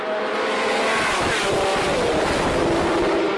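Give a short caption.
Historic 1970s–80s touring race cars running on the straight.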